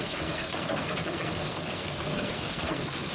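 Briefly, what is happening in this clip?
Heavy rain and hail falling hard on grass and pavement: a loud, steady hiss of impacts.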